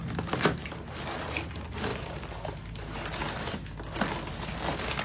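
White paper wrapping crinkling and rustling as it is handled and pulled around a taped bundle of firecrackers, with irregular sharp crackles and snaps.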